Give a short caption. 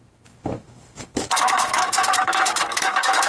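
Tin snips cutting through the thin sheet-metal wall of a popcorn tin.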